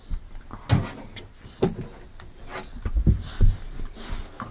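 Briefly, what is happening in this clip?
Dogs play-wrestling on carpet: scuffling, irregular thumps of bodies and paws, and collar tags jingling.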